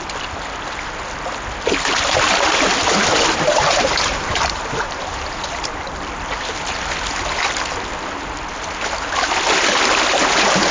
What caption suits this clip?
Baltic sea Tallinn 21.01 3
Recorded Tascam DR44WL at winter morning near baltic sea
Winter, Beach